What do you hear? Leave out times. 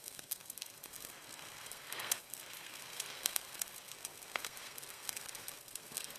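Wood fire burning in a fireplace: logs crackling with frequent sharp pops.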